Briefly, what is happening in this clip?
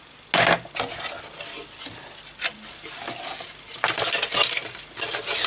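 Irregular clicks, taps and scrapes of a computer motherboard being handled, turned over and set down on a workbench.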